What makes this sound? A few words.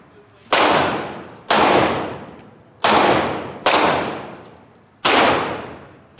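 handgun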